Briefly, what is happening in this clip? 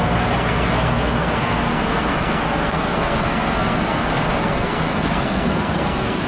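Locomotive-hauled passenger train running slowly into a station platform, with a steady rumble.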